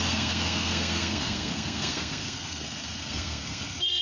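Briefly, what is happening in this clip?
Diesel engines of a loaded Hino 300 dump truck stuck in mud and the Landini tractor helping it out, working hard.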